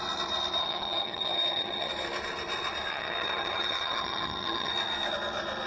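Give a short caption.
Einhell TC-SB 200/1 bench bandsaw cutting a curve in thin plywood: a steady hiss of the blade in the wood over the hum of the running motor.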